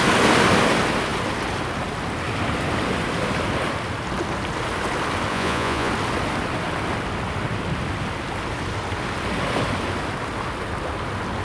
坡頭村, Xinfeng Township - Waves
at the seaside, Waves, High tide time
Zoom H2n MS+XY
Hsinchu County, Taiwan, 21 September 2017, 10:46